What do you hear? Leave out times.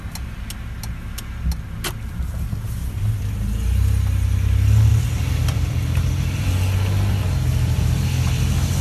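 A 2000 Toyota 4Runner's 3.4-litre V6 heard from inside the cabin while driving.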